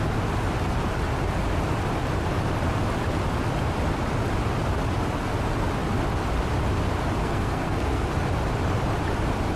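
Steady rush of the Kamo River's flowing water, an even, unbroken hiss over a low rumble.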